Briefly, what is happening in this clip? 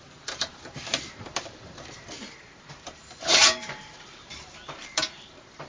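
Sheet-steel casing of a computer power supply being handled as its top cover is taken off: scattered light clicks and scrapes.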